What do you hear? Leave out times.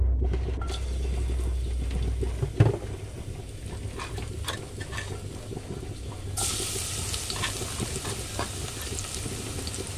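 Cooking oil heating in a small nonstick saucepan, with scattered crackles over a low rumble.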